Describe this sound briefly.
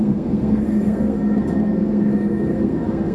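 Airbus A321 cabin noise while taxiing after landing: a steady rush of engines at idle and air-conditioning, with two steady low hum tones.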